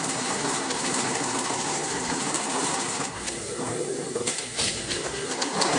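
Shengming multi-head sequin embroidery machine running: a steady, fast mechanical chatter of the stitching heads over a motor hum, with sharper clicks standing out from about three seconds in.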